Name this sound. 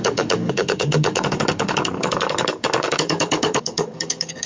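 chisel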